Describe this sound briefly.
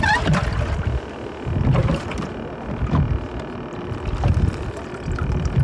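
Water splashing and lapping against a small boat's side.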